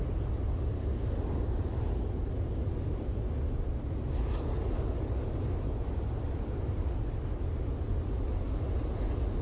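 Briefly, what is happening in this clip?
Steady wind noise buffeting the microphone, over waves breaking on the beach.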